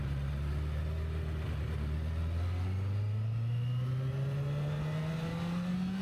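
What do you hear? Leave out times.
Honda CBR1000RR's inline-four engine under way on the road.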